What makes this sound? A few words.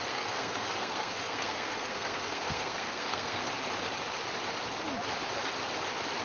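river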